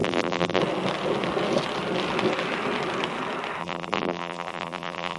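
Steady rain pattering, with many small drop ticks, growing gradually quieter.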